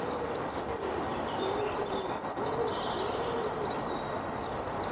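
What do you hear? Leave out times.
Garden songbirds singing and chirping.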